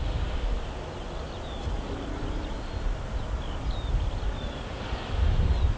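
Wind buffeting the microphone in irregular low gusts, with a stronger gust near the end. Small birds chirp in short, falling notes over it.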